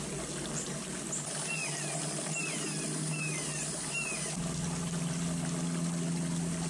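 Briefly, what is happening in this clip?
Small stacked-stone garden fountain trickling steadily.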